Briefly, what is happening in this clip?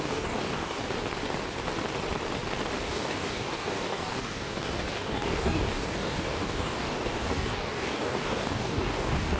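Steady rain falling on wet pavement, a dense even hiss.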